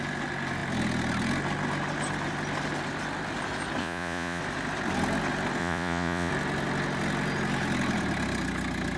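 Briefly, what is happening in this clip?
Diesel engine of an earthmoving machine running under work.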